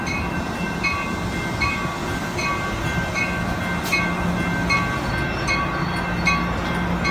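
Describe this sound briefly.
Amtrak Pacific Surfliner train rolling slowly through a station, its bilevel coaches rumbling past.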